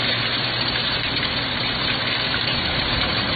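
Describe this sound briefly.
Heavy rain and floodwater rushing along a flooded street: a steady, even wash of water noise.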